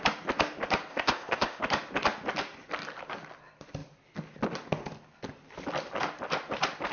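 Caramel-coated popcorn rattling and tumbling inside a lidded plastic container as it is shaken hard to coat the popcorn evenly. Two bouts of quick rattling, with a short lull about three and a half seconds in when the container is set down.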